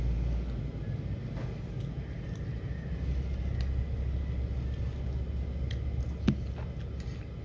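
Steady low rumble, with a few faint clicks and one sharper tap about six and a half seconds in.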